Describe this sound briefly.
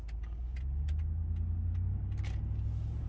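Ford F-150 SVT Lightning's supercharged V8 heard from inside the cab: idling with a light regular ticking.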